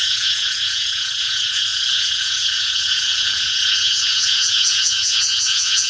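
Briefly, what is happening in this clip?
Dense, steady chorus of small calling animals, high-pitched with a fast pulsing texture.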